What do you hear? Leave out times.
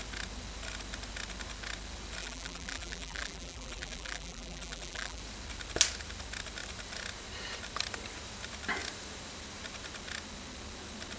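Handheld camera handling noise: a few scattered clicks and brief rubs from fingers on the camera body over a steady faint hiss and low hum, with one sharp click late on.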